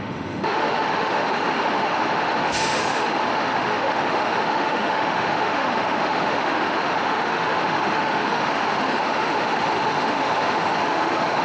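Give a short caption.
Fire department ladder truck's diesel engine idling, with a steady whine over the running noise.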